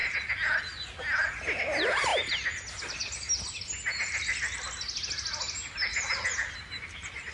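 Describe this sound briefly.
Chorus of frogs calling in short, rapidly pulsed trills, one after another.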